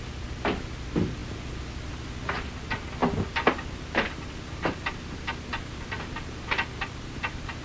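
A string of short, sharp clicks and light knocks, irregular at about two or three a second, over a low steady hum.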